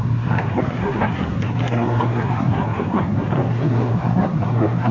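Irregular water splashing as a swimmer kicks and pushes an inflatable raft through the water, over a steady low hum.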